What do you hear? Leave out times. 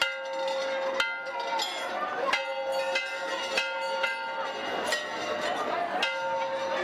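Large brass temple bells struck again and again by devotees.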